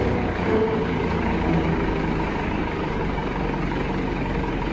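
Dump truck engine running steadily while its hydraulic tipper bed is raised to tip out a load of sand.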